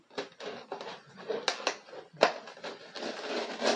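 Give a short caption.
Action figure packaging being opened by hand: the cardboard box and clear plastic tray crinkle and crackle.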